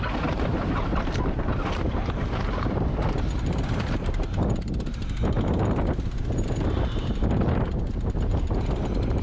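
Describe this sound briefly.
Wind buffeting the microphone.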